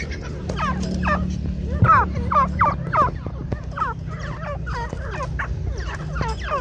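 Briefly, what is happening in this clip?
Several caged teetar (francolins) calling: many short, downward-sliding chirps repeated throughout.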